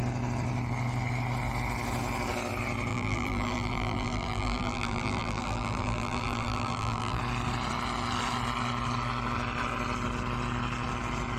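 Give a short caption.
Cummins KT19 525 hp inline-six marine diesel of a fishing boat running steadily under way: a loud, even drone with a deep hum that does not change in pitch.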